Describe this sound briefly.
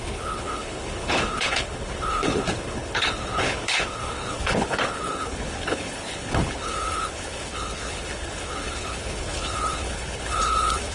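Kitchen scissors snipping kimchi in a glass bowl, many quick snips. After a short break, chopped green onions frying in oil in a frying pan, with a steady sizzle, occasional pops and a faint high tone that comes and goes.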